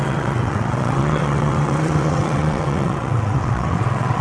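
Honda CG125 single-cylinder four-stroke engine running steadily while the motorcycle is ridden, heard from the rider's helmet with an even rush of wind and road noise.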